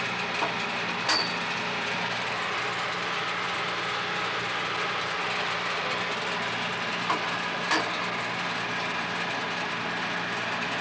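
Machinery running steadily beneath a railroad car, a low hum under a broad hiss. Sharp metallic clicks come about a second in and twice around seven seconds in.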